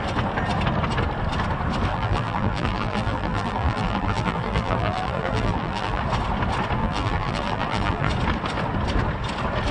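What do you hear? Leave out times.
Miniature 15-inch gauge steam train, hauled by a 1920 Albert Barnes 4-4-2 locomotive, running along the track and heard from the front buffer: a steady rumble with rapid clicking of the wheels over the rails and joints.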